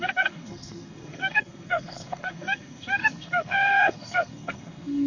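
Quail calling: short arched chirps repeated in clusters of two or three, with a few high rising whistles, a louder held nasal note about three and a half seconds in, and a low humming note that starts repeating near the end.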